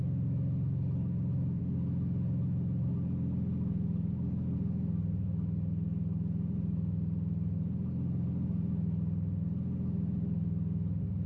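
Race car engine idling steadily, heard from inside the stripped, roll-caged cabin.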